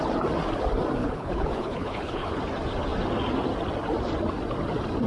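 Small sea waves washing against shoreline rocks, a steady wash of water.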